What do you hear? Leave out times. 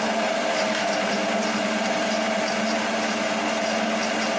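Hand-handling clicks and rustles at the lathe.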